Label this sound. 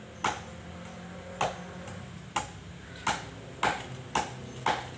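chopping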